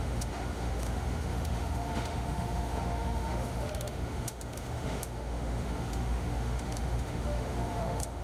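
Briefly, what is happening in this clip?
A 3/8 NPT tap is turned by hand with locking pliers, cutting threads into a drilled hole in a plastic intake tube.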